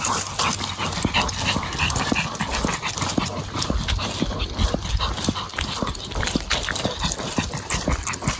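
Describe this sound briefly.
Footsteps crunching on a gravel path strewn with dry fallen leaves, an irregular patter of small crunches, along with a Pekingese's heavy breathing as it hurries along on its leash.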